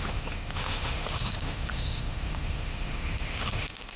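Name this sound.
birds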